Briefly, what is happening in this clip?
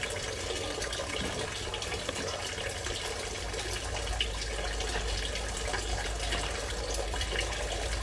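Kitchen knife slicing a peeled luffa gourd into wedges over a plastic colander: soft cuts.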